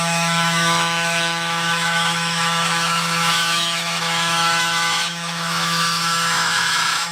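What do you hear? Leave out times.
Oscillating multi-tool with a triangle-tooth plunge blade cutting into an old pine door, giving a steady buzz that dips briefly several times as the blade is worked through the wood.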